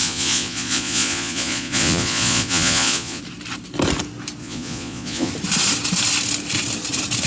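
Aluminium foil being crumpled and rustled in several short bursts, the loudest about two and a half seconds in.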